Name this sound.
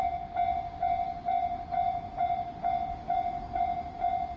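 crossing bell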